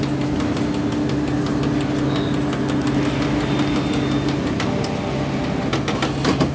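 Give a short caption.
Canon PIXMA MP287 inkjet printer's mechanism running, a steady motor hum with scattered clicks.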